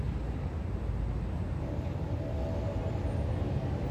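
Steady low rumble of vehicle engines and road traffic, with a faint steady whine joining about halfway through.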